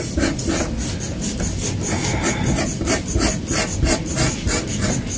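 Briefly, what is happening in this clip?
Graphite pencil drawing on paper.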